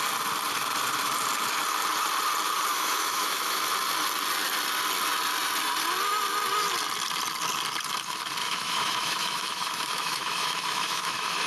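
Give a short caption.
Electric motor of a model Audi TT RC car doing a burnout.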